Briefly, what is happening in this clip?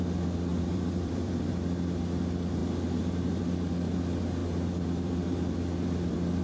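Small propeller aircraft's engine and propeller droning steadily from inside the cabin in level flight, a constant low hum with a few steady tones above it and no change in pitch.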